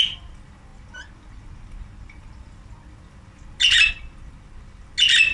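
Pet budgerigars calling: a short sharp chirp right at the start, a couple of faint chirps, then two louder, scratchy calls about a second and a half apart near the end.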